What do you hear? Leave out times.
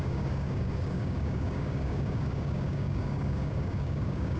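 Orion VII third-generation CNG transit bus heard from inside while under way.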